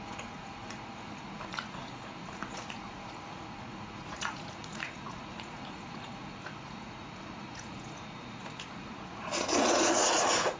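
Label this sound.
noodle slurping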